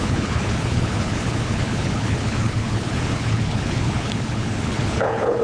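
SEPTA Regional Rail electric train pulling out of an underground station: a steady, loud rumble of wheels on rail, echoing in the tunnel. Near the end the rumble thins and a short pitched sound comes in.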